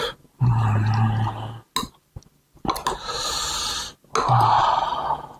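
Close-miked mouth and breath sounds of a person eating bakso noodles, in about four breathy stretches, two with a low hum, and a single clink of cutlery against the bowl about one and a half seconds in.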